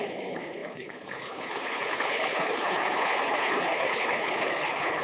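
Congregation applauding, the clapping swelling about one and a half seconds in and then holding steady.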